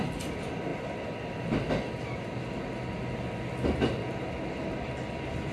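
Diesel railcar running on the line, heard from inside the car: a steady rumble with a faint steady whine, and soft clacks from the wheels over rail joints about every two seconds.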